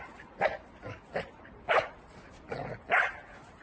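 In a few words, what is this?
dog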